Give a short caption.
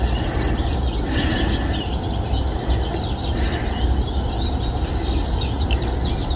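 Small birds chirping and twittering, many short high calls overlapping, over a low steady rumble.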